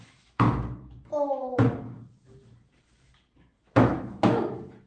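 Partly filled plastic bottle flipped and landing hard on a tabletop: a run of about five sharp thuds, two of them close together near the end.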